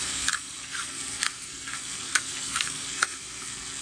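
Potatoes frying in melted butter in a skillet: a steady sizzle with scattered sharp crackling pops.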